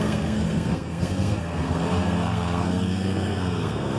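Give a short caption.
Off-road vehicle engines running as 4x4s drive through deep mud and water, with a steady engine drone and the noise of churning mud and water.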